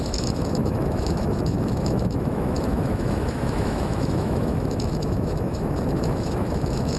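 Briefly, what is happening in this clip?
Steady wind rush over the microphone and rattling from road vibration, picked up by a camera mounted on a moving bicycle.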